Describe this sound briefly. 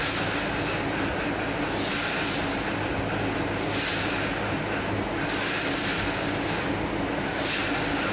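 Four strands of thin jute twine drawn over a firework shell as it is wrapped by hand.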